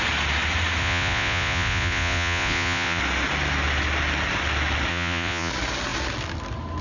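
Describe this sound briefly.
Rice grain pouring from a weigh hopper down the filling spout into a clamped bag.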